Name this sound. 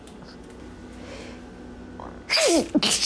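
sneeze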